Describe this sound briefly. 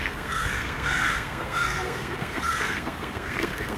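Waterfowl calling: scattered short calls.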